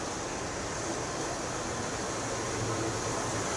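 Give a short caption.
Steam locomotive 35028 Clan Line, a rebuilt Bulleid Merchant Navy class Pacific, running past with its rake of Pullman coaches.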